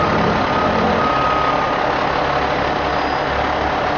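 Heavy rotator tow truck's diesel engine running steadily while its boom swings. A high-pitched warning beep sounds twice in the first second and a half.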